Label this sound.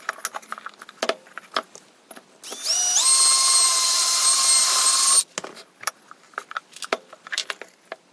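drill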